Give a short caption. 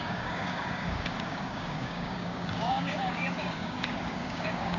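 Construction-site ambience: a steady low engine hum from distant earthmoving machinery.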